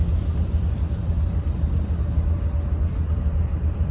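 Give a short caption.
Diesel-electric locomotive idling with a steady low engine hum.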